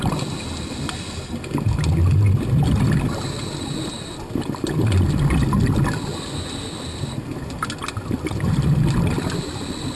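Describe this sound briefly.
A scuba diver breathing through a regulator underwater.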